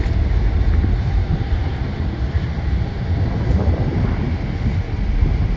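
Steady outdoor city ambience: a continuous low rumble of wind buffeting the microphone, with a faint hiss of the street behind it.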